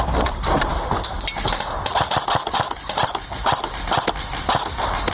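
Airsoft rifle firing a run of single shots: sharp clacks at uneven intervals, coming thicker from about a second in.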